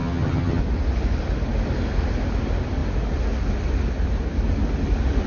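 Steady wind noise on the microphone over the wash of the sea against shoreline rocks.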